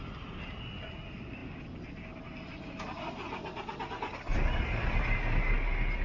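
Road traffic passing on the street: steady noise of cars, with a loud low rumble that sets in suddenly near the end.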